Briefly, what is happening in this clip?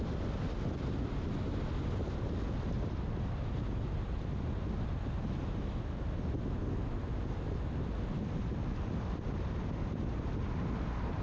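Steady road noise of a car driving in heavy rain: tyres on the wet road and rain, with wind buffeting the microphone.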